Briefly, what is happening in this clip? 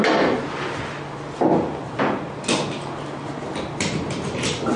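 Irregular clicks, clunks and short rustling scrapes of tie-down straps and their buckles being worked loose from a wing jig.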